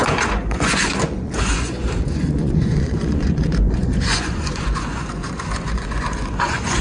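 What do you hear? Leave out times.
Hand scissors snipping through a large sheet of white paper template stock, in irregular runs of cuts with short pauses between.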